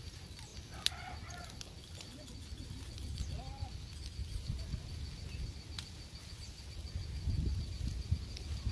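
Wood campfire crackling with a few sharp pops over a low steady rumble, while a bird calls briefly a couple of times.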